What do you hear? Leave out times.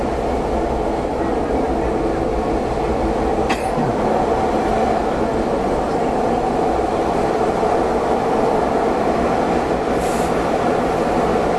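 Athens metro train running, heard from inside the carriage: a steady rumble of wheels and motors with a few sharp clicks from the track.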